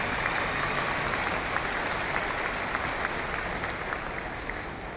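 A large audience applauding, the clapping slowly dying away toward the end.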